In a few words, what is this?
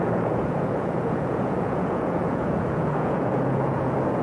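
bus engine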